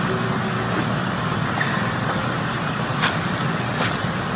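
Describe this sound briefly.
Insects trilling in a steady high-pitched drone.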